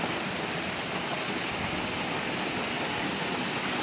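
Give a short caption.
Waterfall pouring over rocks into a pool, a loud, steady, even rush of falling water.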